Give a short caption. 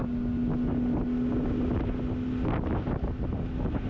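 Mercury 200 hp outboard running under way on a tritoon, a steady engine tone under heavy wind buffeting on the microphone.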